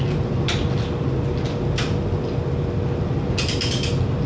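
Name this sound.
torque wrench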